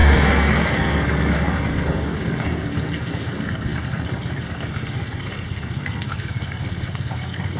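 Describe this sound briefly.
Water running and trickling steadily.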